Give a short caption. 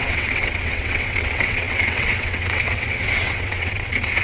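Rain pattering steadily on a small bicycle camper: a soft even hiss with fine ticks of drops striking.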